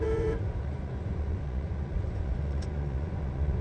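Steady low rumble of a car driving along the road. A brief steady beep sounds in the first half second.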